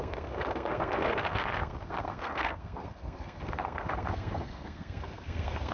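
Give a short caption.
Road traffic going by on an expressway, several vehicles passing in swells of noise.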